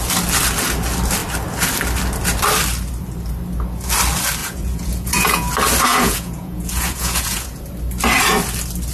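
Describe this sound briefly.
Kitchen knife chopping boiled dried radish greens on a plastic cutting board, with irregular knocks and the clink of bowls handled on the counter.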